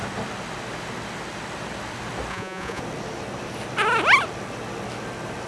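A one-week-old Cavalier King Charles Spaniel puppy whimpers once, about three and a half seconds in: a short wavering squeak that rises sharply at the end. A steady low hiss runs underneath.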